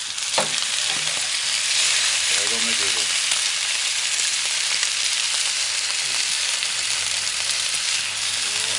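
Beef steaks sizzling on the hot plate of a gas barbecue: a loud, steady hiss of searing meat, with a single sharp click about half a second in.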